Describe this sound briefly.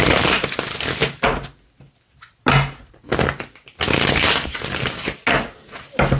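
A deck of tarot cards being shuffled by hand.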